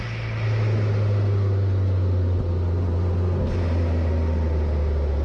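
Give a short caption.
Toyota 3S-GTE turbocharged engine revving up under boost.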